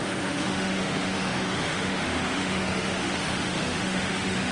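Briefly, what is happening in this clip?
Small garden tractor engine running steadily under load while it drags a weight-transfer sled along a dirt pulling track.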